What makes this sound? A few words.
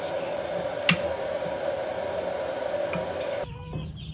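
forge blower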